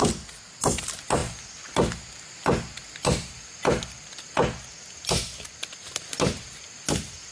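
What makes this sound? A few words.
wood chopping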